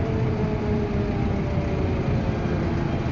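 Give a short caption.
Mahindra Novo 655 DI tractor's diesel engine, heard from the driver's seat.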